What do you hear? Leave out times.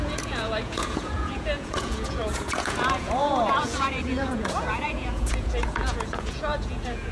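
Pickleball paddles striking a hollow plastic pickleball.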